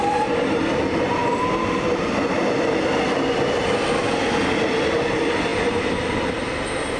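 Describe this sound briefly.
An X'trapolis 100 electric train pulling away: its traction motors whine in several tones that rise in pitch as it accelerates, over louder rolling rail noise.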